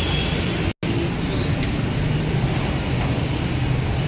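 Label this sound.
street traffic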